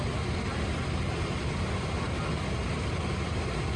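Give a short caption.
Steady low hum and rush of air inside a Boeing 777-200 cabin parked at the gate before pushback, from the aircraft's air-conditioning and ventilation running.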